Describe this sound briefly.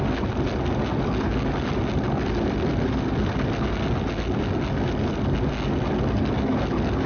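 Renault Supercinco Campus being driven, its engine and tyre noise heard from inside the cabin.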